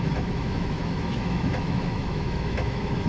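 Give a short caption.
EMU1200 Tze-Chiang electric multiple unit running at speed, heard from inside the car.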